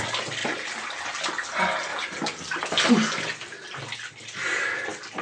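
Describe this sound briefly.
Shower water running and splashing onto a person washing.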